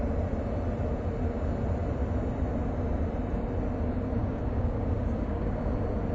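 Comboios de Portugal passenger train rolling past, its carriages making a steady rumble on the rails.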